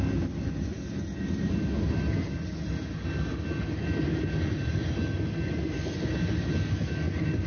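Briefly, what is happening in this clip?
Diesel locomotive horn sounding the grade-crossing signal (a long blast, a short one and another long one) over the rumble of an approaching BNSF freight train, with the crossing bell ringing steadily.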